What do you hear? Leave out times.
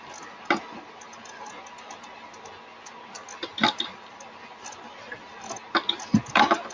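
Scattered computer mouse clicks and keyboard keystrokes, quiet and irregular, with a few louder clicks, over a faint steady hum.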